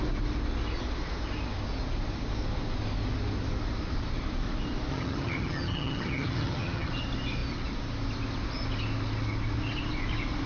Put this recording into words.
Bird calls, Traffic noise, Stream